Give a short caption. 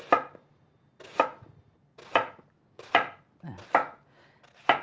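Chef's knife slicing a partly peeled eggplant into rounds, each cut ending in a knock on the wooden cutting board.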